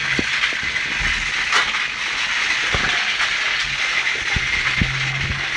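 Motorised Thomas & Friends toy trains running on a plastic track layout: a steady whirring of their small motors, with a low hum that comes and goes and scattered light clicks and knocks of wheels and track.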